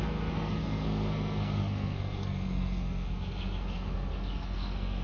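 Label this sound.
car interior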